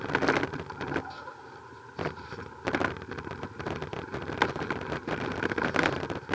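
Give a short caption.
Noise from riding a bicycle slowly over paving: a steady rush of tyre and wind noise with many irregular knocks and rattles.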